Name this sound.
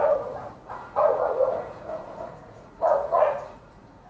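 dog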